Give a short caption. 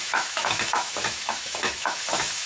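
Tomato pieces frying in a little coconut oil with a steady soft sizzle, while a wooden spatula stirs them, scraping and knocking against the coated pan in quick irregular strokes.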